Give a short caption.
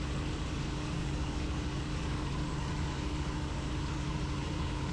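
Helicopter running, a loud unbroken drone with a constant low hum.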